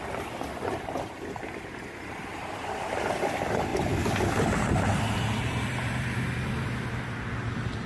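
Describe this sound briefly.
A minivan drives over the railroad grade crossing close by.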